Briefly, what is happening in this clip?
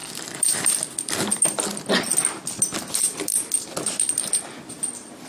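Yorkshire terrier playing with a foil balloon: irregular crinkling, rustling and tapping of the balloon as the dog pounces on and noses it, with short sounds from the dog.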